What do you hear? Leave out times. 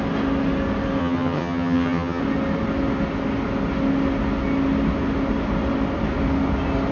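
Pune Metro train running through a station, heard from inside the carriage: a steady rumble with a constant hum tone.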